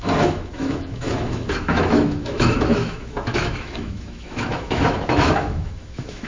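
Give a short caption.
A power drill run in several bursts.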